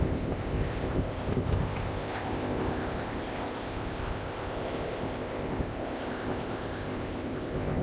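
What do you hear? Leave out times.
Steady surf washing on a sandy beach, mixed with wind buffeting the microphone, which makes a heavy low rumble.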